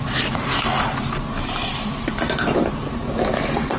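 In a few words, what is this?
plastic toys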